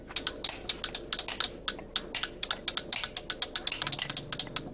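Hand chiselling of stone: a hammer taps a chisel into a stone sculpture in quick, irregular sharp clicks, several a second, as the carver chips away the surface.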